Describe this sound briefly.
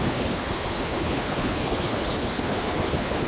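Steady rush of water tumbling through the weir outflow.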